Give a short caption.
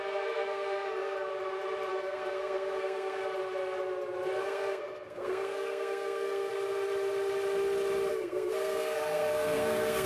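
Black River & Western 2-8-0 No. 60 steam locomotive's chime whistle blowing a steady multi-note chord in several long blasts with brief breaks as the train approaches, typical of a whistle for a grade crossing.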